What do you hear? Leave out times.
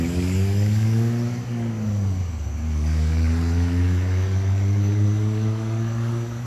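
A motor vehicle engine accelerating.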